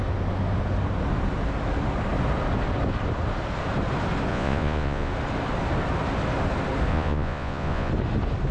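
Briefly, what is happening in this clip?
Inside an old non-air-conditioned city bus on the move: steady engine rumble and road noise, with wind rushing in through the open door and buffeting the microphone.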